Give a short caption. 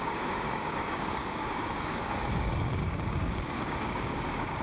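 Weight-shift microlight trike's engine running steadily with a constant whine, over wind rushing on the microphone, during landing and rollout.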